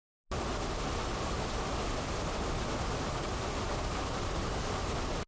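Television static: a loud, even hiss of white noise that starts abruptly about half a second in and cuts off suddenly near the end.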